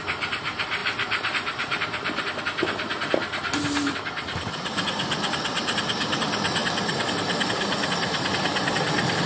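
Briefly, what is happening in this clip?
Garden-scale model of the Sand Hutton No.10 locomotive running, its Summerlands Chuffer sound unit giving a rapid, even chuffing beat.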